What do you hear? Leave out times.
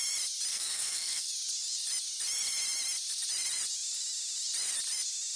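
Chainsaw running at high revs while cutting.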